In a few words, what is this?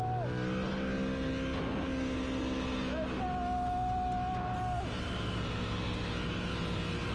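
motorcycle engine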